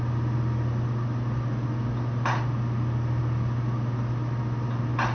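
Steady low machine hum, with three short clicks evenly spaced nearly three seconds apart.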